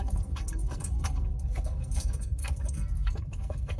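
Bull terrier puppy lapping water from a collapsible bowl: a quick, irregular run of wet clicks and splashes, over a steady low hum.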